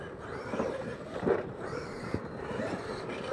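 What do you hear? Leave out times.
Radio-controlled monster trucks running over a dirt track, with short squeals and knocks, mixed with the indistinct talk of people close by.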